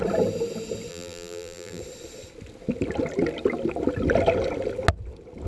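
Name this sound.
underwater water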